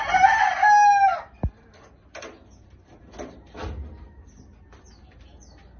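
A rooster crows once, a loud call of about a second and a half that ends in a falling note. A sharp knock follows about one and a half seconds in, and later a few short high chirps.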